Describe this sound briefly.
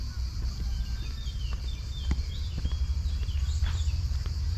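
Steady high-pitched insect chorus.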